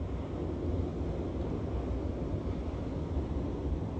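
Steady rush of water at a spillway, with wind rumbling on the microphone.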